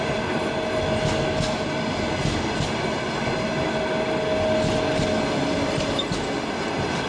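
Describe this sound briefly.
Passenger coaches rolling past on the rails, the wheels clicking over the rail joints.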